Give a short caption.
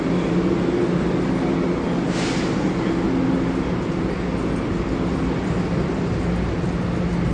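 Amtrak bi-level passenger train rolling slowly past.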